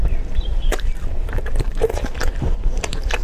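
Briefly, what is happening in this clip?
Close-miked chewing of steamed chicken, with many sharp wet mouth clicks and smacks, while the meat is pulled apart by gloved hands.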